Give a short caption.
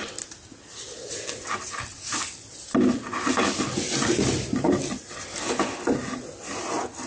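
Hands handling and tying a braided rope on a wooden board: rope rubbing and rustling, with irregular sharp knocks on the wood.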